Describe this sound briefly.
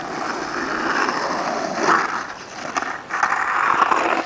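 Skateboard wheels rolling and scraping on asphalt.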